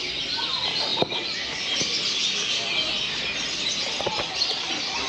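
Many caged birds chirping and twittering together in a dense, steady chorus. A few short, sharp clicks cut through it, the loudest about a second in.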